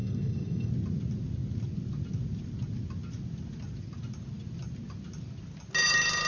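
A low rumble with faint scattered ticks. About five and a half seconds in, a loud ringing of many bell-like tones starts suddenly, and a lower tone joins it near the end.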